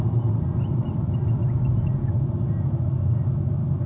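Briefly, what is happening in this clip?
A steady low rumble runs throughout.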